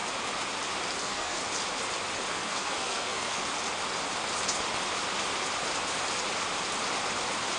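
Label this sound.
rain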